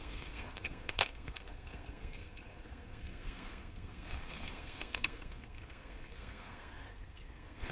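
Spinning rod and reel being worked with a spinner lure: three short swishes, each followed closely by a pair of sharp clicks, over a low steady rumble.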